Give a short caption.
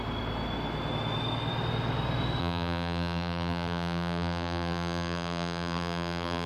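DB Class 218 diesel-hydraulic locomotive pulling away with a double-deck regional train.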